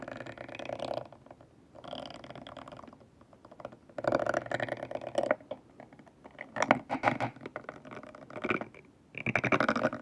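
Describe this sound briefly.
Ridged metal rods rubbed and tapped against the eye-hole edges of a hard plastic face mask.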